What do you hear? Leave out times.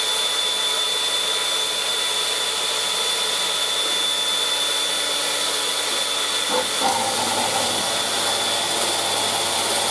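Mill-drill spinning a homemade sanding drum, with a Vax vacuum running steadily for dust extraction and giving a constant high whine.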